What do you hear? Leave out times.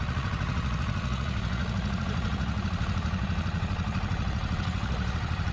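Goldoni 933 RS DT compact tractor's engine running steadily under load as it pulls a vineyard disc harrow through grassy soil.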